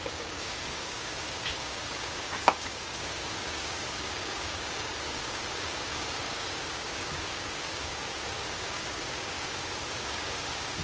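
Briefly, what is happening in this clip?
Steady rain falling, an even hiss.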